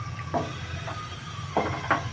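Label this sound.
spatula on pan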